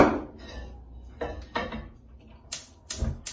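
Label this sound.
gas stove igniter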